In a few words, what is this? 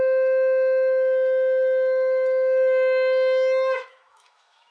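conch shell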